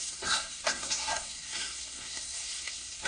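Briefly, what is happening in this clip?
Steel spoon stirring and scraping a stainless steel pan in which methi leaves, green chillies and red chilli powder fry in hot coconut oil, with a light sizzle. A few short ringing scrapes of metal on metal.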